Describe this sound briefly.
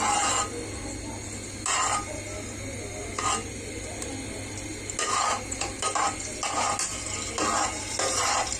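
Metal slotted spoon stirring and scraping through whole cardamom pods and cinnamon sticks in hot oil in a non-stick pot.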